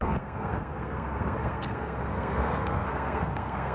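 Steady outdoor background noise, an even hiss with a low rumble underneath, with a few faint ticks.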